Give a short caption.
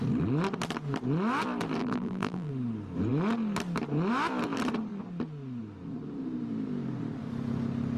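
Lamborghini Huracán LP610-4's 5.2-litre V10 revved repeatedly while parked in Sport mode.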